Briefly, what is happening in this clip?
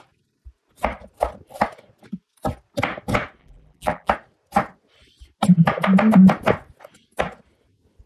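Chef's knife chopping red bell pepper on a wooden cutting board.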